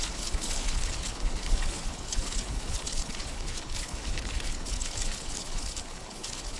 Lithuania, Utena, dried leaves
dried leaves in a strong wind